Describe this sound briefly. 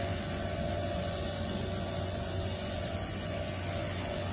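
Electric CopterX 450 RC helicopter's motor and rotor spooling up.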